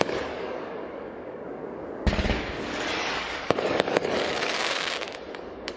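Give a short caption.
Aerial fireworks going off.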